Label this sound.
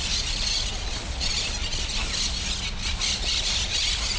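birds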